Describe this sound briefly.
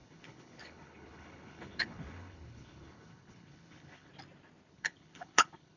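Scattered light clicks and taps of a knife and spoon against a plate and a small jam bowl.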